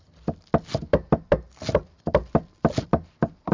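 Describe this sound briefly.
Cleaver chopping spring onions on a thick wooden chopping board.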